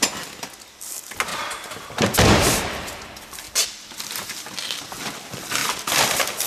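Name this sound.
car door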